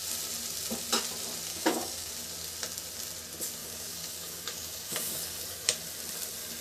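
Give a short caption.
Chopped vegetables and tomato frying with a steady sizzle in an open pressure cooker.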